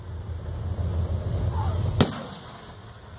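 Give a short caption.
Aerial fireworks display.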